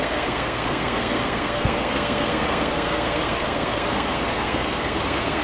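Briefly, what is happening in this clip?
Steady hiss of a Carlisle CC lampworking torch flame burning at the bench, with a few faint clicks.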